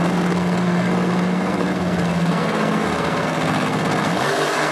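Supercharged 392 Chrysler Hemi in a front-engine A/Fuel dragster, burning nitromethane, idling at the starting line before the launch. Its pitch sags about two and a half seconds in and steps back up near the end.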